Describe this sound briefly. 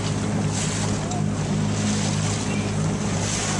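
Small outboard motor running at a steady speed, its pitch shifting a few times as the throttle changes, with wind buffeting the microphone and water splashing against the hull.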